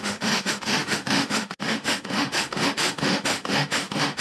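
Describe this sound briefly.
Pull-cord manual food chopper grinding black sesame seeds with sugar.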